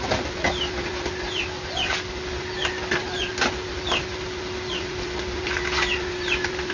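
A bird's short falling peeps, repeated about twice a second, over a steady low hum, with a few sharp clicks and knocks of tin cans being handled and set down.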